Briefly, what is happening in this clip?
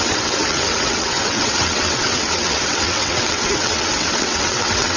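Steady, even rushing noise of the outdoor surroundings, with no distinct events.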